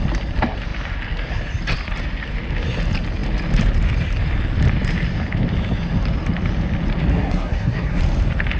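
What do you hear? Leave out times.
Mountain bike ridden fast along a dirt singletrack: steady wind rumble on the microphone, with tyre noise and frequent short clicks and rattles from the bike over the trail.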